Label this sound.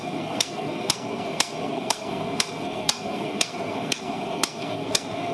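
hammer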